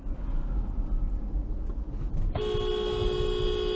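Engine and road noise heard from inside a moving car. About two and a half seconds in, a car horn starts and is held down steadily.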